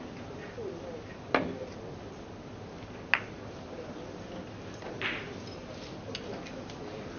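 Billiard cue tip striking the cue ball with a sharp click about one and a half seconds in, then a clack of ball hitting ball nearly two seconds later, and a softer knock about five seconds in, over a faint murmur in the hall.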